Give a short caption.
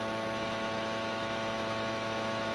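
Doodle Bug powered hang glider's engine running steadily in flight, one unchanging drone with a hiss of wind over it.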